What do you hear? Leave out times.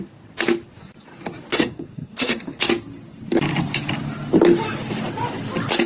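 Pneumatic nail gun firing into wood, many sharp shots in quick irregular succession, some in pairs.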